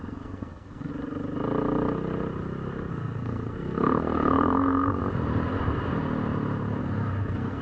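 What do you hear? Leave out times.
KTM 450 EXC's single-cylinder four-stroke enduro engine running under constantly changing throttle off-road.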